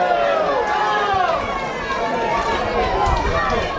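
Several players' voices shouting and calling to each other across the pitch during play, overlapping, with long rising and falling calls.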